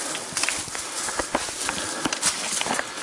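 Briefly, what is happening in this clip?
Footsteps of hikers crunching on a dry, stony, leaf-covered trail, with sharp, irregular clicks of trekking-pole tips striking rock.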